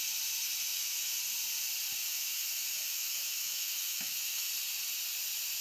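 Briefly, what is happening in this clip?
Pressure cooker venting steam through a bolt used in place of its missing regulator weight: a steady high hiss that slowly grows quieter.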